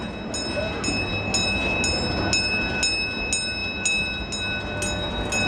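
A train bell ringing steadily about twice a second, each strike ringing on, over the steady low rumble of the scenic railway train running.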